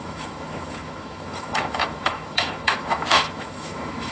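Small plastic clicks and taps from handling the camcorder while the grip's cable plug is fitted into its side terminal. They come as a string of faint clicks starting about two seconds in, the sharpest one near the three-second mark.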